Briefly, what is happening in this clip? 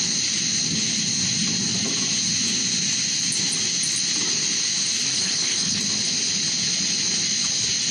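Steady chorus of night insects, a continuous high-pitched trill, with a faint low rumble underneath and a few soft clicks.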